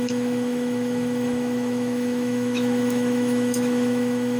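Steady low electrical hum with a higher overtone, under a few faint light clicks as a laptop logic board is handled in its case.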